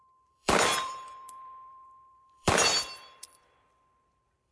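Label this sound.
pistol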